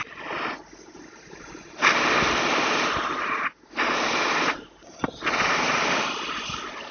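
Flux sizzling under a soldering iron as solder joints are reflowed: a hiss that comes in three bursts of one to two seconds, each starting and stopping abruptly.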